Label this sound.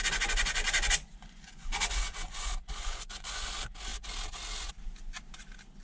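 sandpaper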